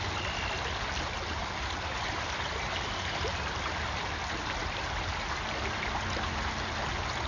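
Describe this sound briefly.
Creek water running steadily over rocks.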